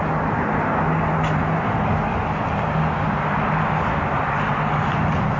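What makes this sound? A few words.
gas stove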